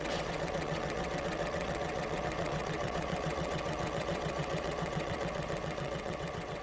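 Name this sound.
sewing machine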